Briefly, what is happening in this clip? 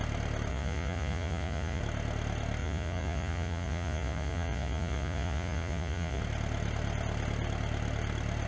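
Site dumper's engine and exhaust running steadily while the tipped skip is lowered.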